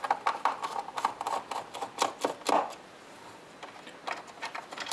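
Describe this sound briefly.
Screwdriver turning screws out of the dehumidifier's plastic housing: rapid runs of small clicks and scraping, in two long stretches with a pause between them, and a few sharper ticks.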